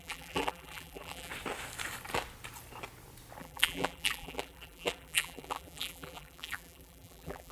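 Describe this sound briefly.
Crackling skin of oven-baked pork belly being bitten and chewed close to the microphone: a dense run of sharp, irregular crunches between the chewing.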